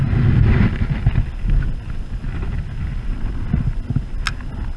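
Uneven low rumble of wind and water around a small fishing boat, with rustling from handling the spinning rod and reel and one sharp click about four and a half seconds in.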